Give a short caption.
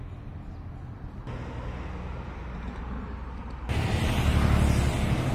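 Outdoor background noise.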